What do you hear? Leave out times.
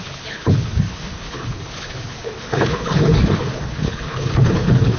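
Canoe being paddled: water splashing and lapping at the hull, with a few sharp knocks or splashes from the paddle strokes, over a low rumble of wind on the microphone.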